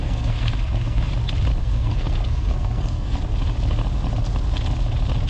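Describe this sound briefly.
Steady wind noise on the microphone of a moving e-bike, a continuous low rumble with a fine crackling hiss over it.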